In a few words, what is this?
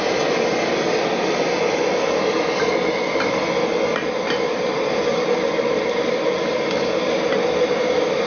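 wok burner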